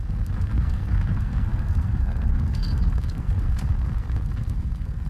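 Fire burning among embers, with a deep low rumble and scattered sharp crackles, swelling up over the first second.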